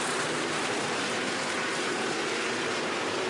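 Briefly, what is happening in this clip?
A pack of IMCA stock cars racing, their V8 engines running together in a steady, loud roar, with many overlapping engine notes rising and falling as the cars pass and lap.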